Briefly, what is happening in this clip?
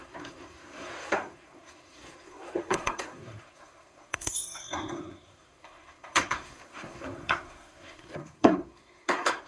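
Kitchenware being handled: dishes, jars and a metal tray knocking and clinking as they are taken down and set on a table, in a string of separate knocks.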